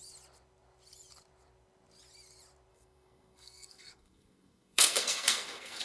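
Steel blade of a FastCap tape measure being fed out of its case in small pulls, with faint sliding sounds. About four and a half seconds in comes a much louder clatter lasting a little over a second, as the long extended blade gives way and droops onto the bench.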